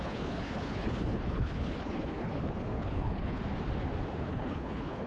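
Rushing whitewater river rapids churning steadily around an inflatable raft, with wind buffeting the microphone.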